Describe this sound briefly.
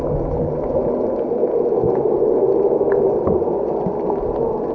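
Boat under way: a steady rushing noise.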